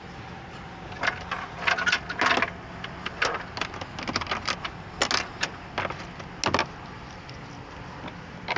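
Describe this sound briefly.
A plastic fishing kayak and its gear knock, scrape and rattle as the kayak is lifted and loaded into a pickup truck bed. The sound is scattered knocks and clatters.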